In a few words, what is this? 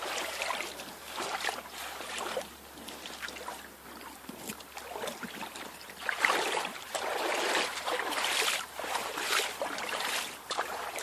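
creek water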